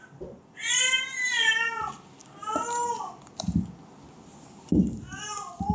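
A cat meowing three times, the first a long drawn-out meow, the others shorter. Low thumps and one sharp knock about four and a half seconds in, from a cup being handled on the table.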